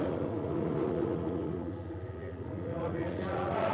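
A congregation of many voices singing together, with held notes. The singing thins briefly around two seconds in and swells again before the end, over a steady low hum.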